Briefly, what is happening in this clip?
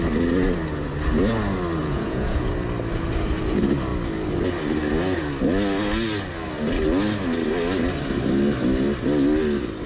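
Dirt bike engine heard from on board the bike being ridden, revving up and dropping back over and over as it is pushed hard along a rough narrow trail. Knocks and rattles come in from the bumps.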